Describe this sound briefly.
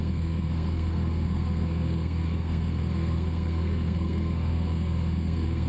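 Cessna 172's piston engine and propeller droning steadily in flight, heard from inside the cabin.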